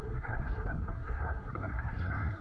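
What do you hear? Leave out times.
Wind buffeting the microphone over choppy water splashing and slapping against the hull of a pedal kayak under way, as a steady rough rush without a break.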